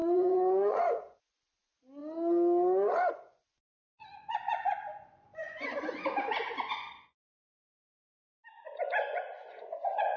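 Spotted hyena whooping twice, each call a long note rising in pitch, then a run of shorter, rougher calls.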